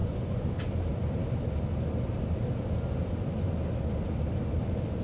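Water gushing under pressure from a sheared fire hydrant beneath a pickup truck: a steady rushing noise, heaviest in the low end. Two short sharp clicks near the start.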